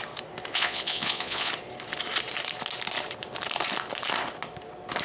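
Crinkling and crackling of a shiny foil trading-card pack wrapper as the slit-open pack is handled and the cards are pulled out, in irregular bursts.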